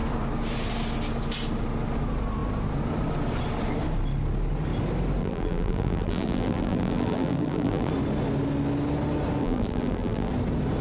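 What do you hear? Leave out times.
Volvo B7TL double-decker bus's cooling fan whining over the running engine, heard from inside the bus.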